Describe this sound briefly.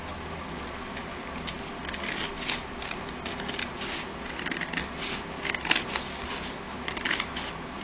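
Scissors cutting through a thin card, a series of short snips at irregular intervals.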